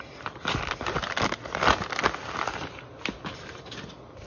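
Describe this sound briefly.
Paper and plastic shipping mailers being opened and unpacked by hand.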